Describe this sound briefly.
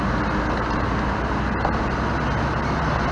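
Road traffic passing close by.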